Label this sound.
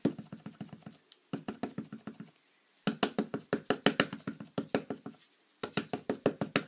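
ink pad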